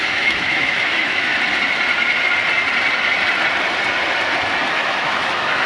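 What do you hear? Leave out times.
Model trains running on the layout's track, giving a steady rolling sound of wheels on rail.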